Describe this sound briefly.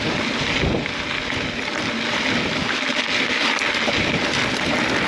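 Steady rush of wind on a camera microphone during a mountain-bike ride on a dirt track, with frequent knocks and rattles from the bike over rough ground.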